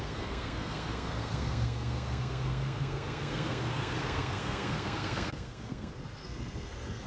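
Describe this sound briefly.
Diesel buses running and passing at close range in street traffic.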